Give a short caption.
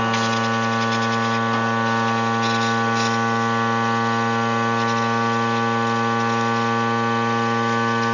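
A steady, unchanging low hum with many even overtones, and a couple of light clicks of tools on the sheet-metal casing.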